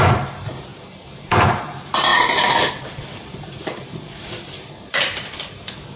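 Kitchen handling noises from a plastic tahini jar being worked over a pot: several separate knocks and clatters, with a longer rattling clatter about two seconds in and a last knock about five seconds in.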